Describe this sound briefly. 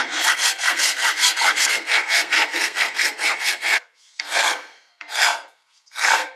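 Hand file scraping across the steel jaws of an old wrench held in a vise.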